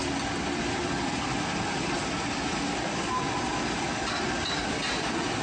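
Steady background hum, with a few light clicks about four to four and a half seconds in.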